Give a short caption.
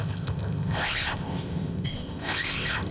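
A boat motor hums steadily underneath.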